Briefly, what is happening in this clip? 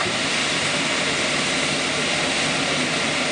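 Double-blade circular sawmill running loud and steady, its saw blades whining.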